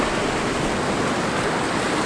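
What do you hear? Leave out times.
Small waves breaking among rocks and washing up a sandy beach.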